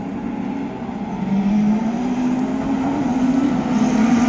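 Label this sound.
race car engine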